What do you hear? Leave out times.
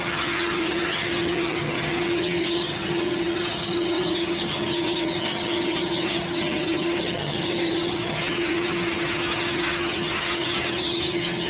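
Steady blower noise from a flatbed cutting plotter's vacuum hold-down system.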